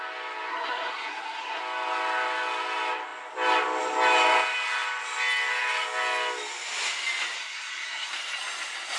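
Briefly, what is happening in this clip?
Amtrak passenger train's locomotive horn sounding two long blasts, a chord of several notes.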